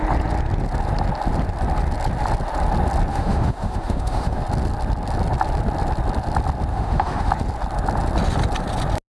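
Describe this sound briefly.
Wind buffeting the microphone of a camera mounted on a moving road bicycle, with road and passing-traffic noise beneath. It is loud and steady throughout.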